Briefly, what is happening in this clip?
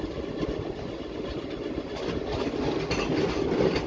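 Passenger express train running along the track, heard from an open coach door: a steady rumble of wheels on rails with irregular clicks over the rail joints.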